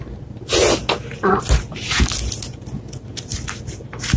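Scattered rustling and clicking close to the microphone, with a brief vocal sound about one and a half seconds in and a sharp click just after it.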